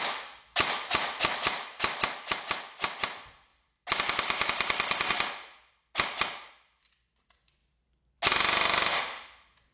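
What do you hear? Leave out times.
VFC MCX Rattler airsoft electric gun, its gearbox built with stock 18:1 gears, a high-torque motor and a Perun Hybrid mosfet, cycling.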